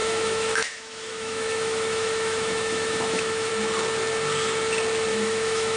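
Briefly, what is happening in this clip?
A steady electrical tone just under 500 Hz with fainter higher tones over a bed of hiss.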